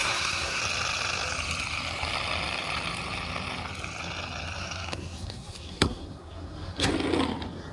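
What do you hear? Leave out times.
Plastic fidget toys and their packaging being handled.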